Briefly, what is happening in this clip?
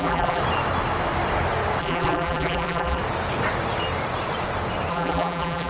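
Steady outdoor background noise with a few faint, short, high chirps scattered through it; no distinct hoofbeats stand out.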